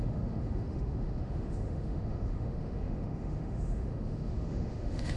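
Steady low outdoor rushing noise of river water and air, with a few faint high chirps now and then and one short sharp tick about five seconds in.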